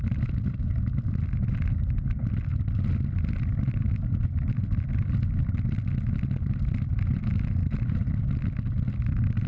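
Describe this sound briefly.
Steady low rumble of wind buffeting a bike-mounted action camera, mixed with mountain bike tyres rattling over a loose gravel track.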